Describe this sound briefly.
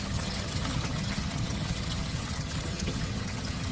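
Battered small-shrimp pancake sizzling in hot oil in a non-stick frying pan: a steady crackling hiss.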